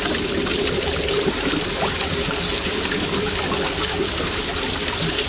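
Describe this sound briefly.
Steady trickling, pouring water, running without a break.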